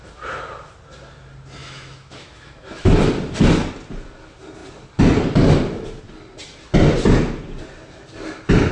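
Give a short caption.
Gloved punches landing on a Title wall-mounted heavy bag: sharp thuds thrown in quick combinations of a few blows, with short pauses between.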